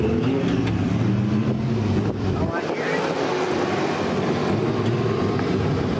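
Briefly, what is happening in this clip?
A car engine running.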